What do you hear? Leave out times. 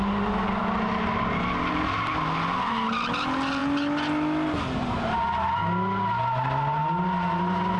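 Cars drifting on asphalt: engines revving up and down over and over while the tyres squeal and skid.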